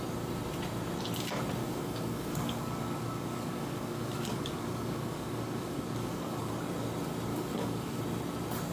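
A metal fork clinks against a salad bowl four times while salad is eaten, the first clink the loudest, over a steady low hum.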